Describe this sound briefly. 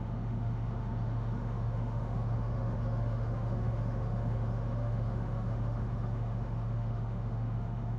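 John Deere 8320R tractor's diesel engine idling steadily, a low even hum.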